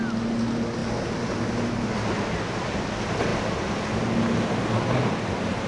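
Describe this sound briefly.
Outboard motors on passing boats running under power through choppy water, a steady engine drone over waves, spray and wind noise.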